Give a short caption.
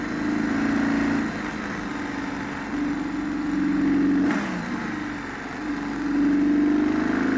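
BMW R1200GS flat-twin boxer engine at speed. Revs rise under acceleration and fall back when the throttle is closed, with a few sudden drops in pitch at upshifts.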